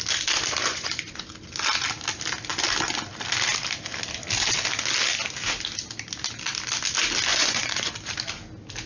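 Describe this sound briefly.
Wrappers of Panini Prizm trading-card packs being torn open and crinkled, with the stack of cards handled between packs. The crinkling comes in irregular bursts.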